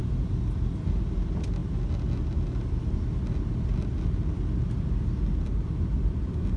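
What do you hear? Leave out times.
Steady low rumble of airliner cabin noise in flight: engine and rushing airflow heard from inside the passenger cabin.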